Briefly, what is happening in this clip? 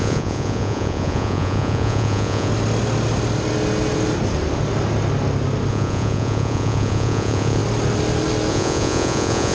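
Sportsman dirt late model's V8 engine heard from inside the car at racing speed, loud and steady, its pitch climbing under throttle and dropping off briefly several times as the driver lifts for the turns.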